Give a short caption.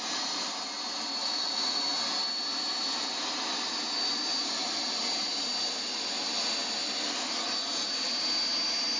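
K170 model turbine jet engine running steadily at idle, a high-pitched whine over a loud, even rush of exhaust.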